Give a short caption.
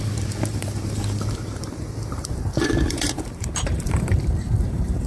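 Wood fire crackling under a steaming kettle: irregular small pops and snaps over a steady low hum.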